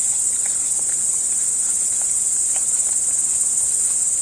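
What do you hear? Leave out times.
A steady, high-pitched chorus of night insects with no breaks, with a few faint scattered clicks over it.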